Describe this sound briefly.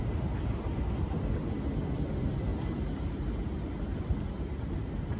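Steady low rumble of distant city traffic.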